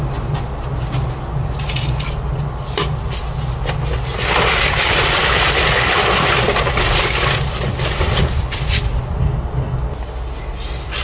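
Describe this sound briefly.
Potting soil being scooped and poured into the back of a broken glazed clay jar.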